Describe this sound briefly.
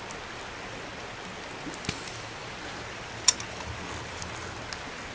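Steady rush of flowing river water, with a couple of sharp pops from the campfire and a few soft knocks of a spoon stirring food in a metal pot.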